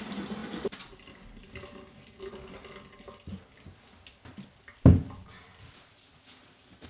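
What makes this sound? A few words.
sink water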